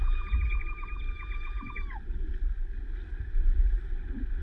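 Muffled underwater rumble of pool water churning around a submerged action camera. A high steady tone with a slight warble sounds over it for about the first two seconds, then drops away.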